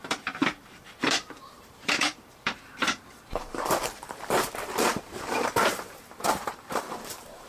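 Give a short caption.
Camping gear being handled and set up: a run of separate knocks and clatters.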